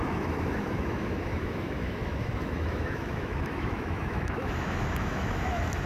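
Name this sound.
wind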